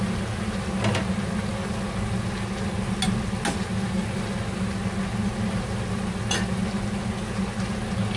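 Covered pot heating on a gas stove burner: a steady low hum and faint hiss, with a few sharp clicks scattered through.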